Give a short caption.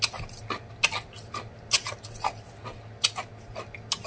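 Close-miked mouth sounds of a man tasting and eating: many wet lip smacks and tongue clicks.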